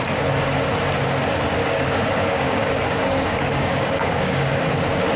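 Hot frying oil in a kadhai on a gas stove sizzling and bubbling steadily, with a couple of faint ticks.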